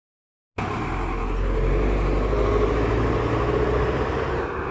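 A heavy vehicle's engine running steadily close by, a low rumble that cuts in suddenly about a second in and eases slightly near the end.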